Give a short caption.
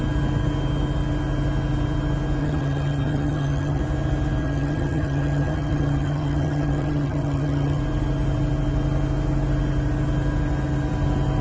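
Helicopter's engine and rotor running steadily, heard from inside the cabin: an even low drone with several constant whining tones above it.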